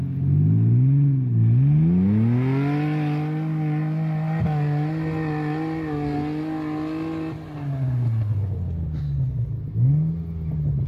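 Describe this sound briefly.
Mitsubishi Pajero's 3.0-litre V6 idling and blipped sharply several times.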